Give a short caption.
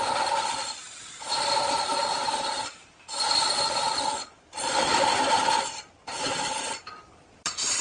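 A tool rasping against wood in repeated strokes: short, choppy strokes in the first part.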